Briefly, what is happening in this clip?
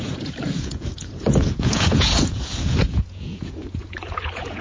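Kayak paddle strokes in water, splashing and dripping as the kayak moves along, with scattered sharp knocks and clicks.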